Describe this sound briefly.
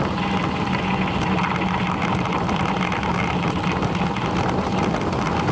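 Steady running noise of a vehicle travelling along a country road, even throughout.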